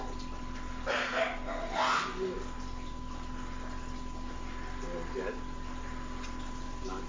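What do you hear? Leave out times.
Steady electrical hum and hiss with a faint high whine held on one pitch.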